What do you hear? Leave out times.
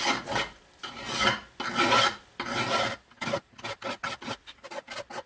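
A finer hand file rasping across the edge of a 3.2 mm aluminium plate clamped in a vise, cleaning up the edge after coarse filing.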